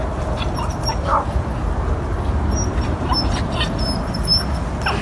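Dogs giving a few short whimpers and yips, with scattered faint clicks of claws on wooden deck boards over a steady low rumble.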